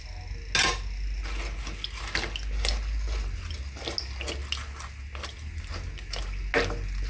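Wooden spoon stirring chunks of eggplant and potato in a pot of water, with soft sloshing and squishing and a few light knocks against the pot, the sharpest about half a second in and near the end. A low steady hum runs underneath.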